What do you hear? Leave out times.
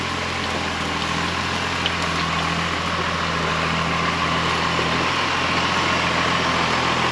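Heavy truck engine running as the truck drives slowly through brush.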